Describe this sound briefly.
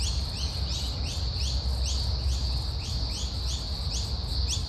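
Outdoor insect and bird chorus.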